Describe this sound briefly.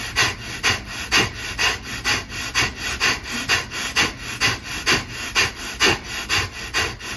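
Kapalbhati breathing.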